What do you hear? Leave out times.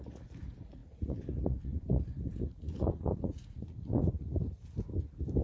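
Two large dogs play-fighting, with low growling and scuffling in rough, uneven pulses.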